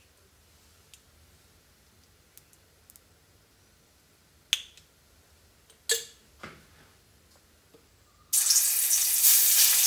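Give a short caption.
A few faint clicks in near silence.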